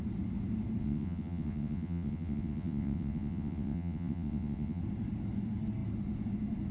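Steady low rumble and hum inside the cabin of a Boeing 777 taxiing, its engines at taxi power.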